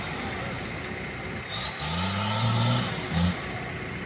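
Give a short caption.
Nissan Patrol Y60's swapped-in V8 engine revving hard under load in mud, its pitch climbing and dropping again and again.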